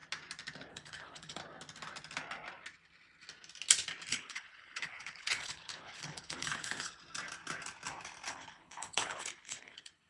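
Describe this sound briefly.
Steel marbles rolling and clattering through a GraviTrax plastic marble run: a continuous stream of quick clicks and rattles as the balls run along the rails and strike track pieces, switches and launchers, with a few sharper knocks.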